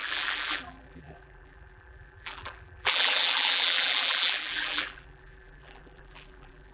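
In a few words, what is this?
power tool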